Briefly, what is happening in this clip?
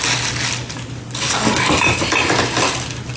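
Scentsy Under Wraps mummy wax warmer being packed away.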